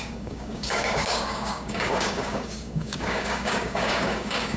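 Felt-tip markers scratching on paper in short, irregular back-and-forth strokes as two people colour in a drawn letter.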